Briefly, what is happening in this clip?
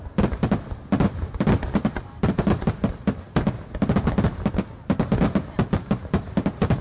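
Fireworks display barrage.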